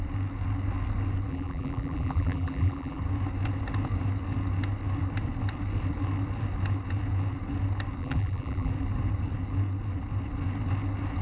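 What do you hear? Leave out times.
Steady wind rush and road rumble on the microphone of a camera riding on a racing bicycle at race speed.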